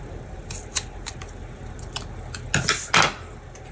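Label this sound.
scissors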